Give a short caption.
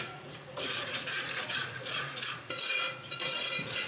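A perforated steel spoon stirs and scrapes dry semolina around an aluminium pot in quick, irregular strokes. The grains are being dry-roasted, before any ghee is added.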